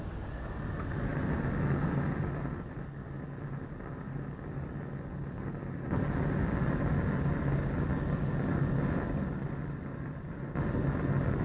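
Bunsen burner gas flame burning with its air hole opened, a steady rushing noise that drops for a few seconds and steps louder again about five and a half seconds in.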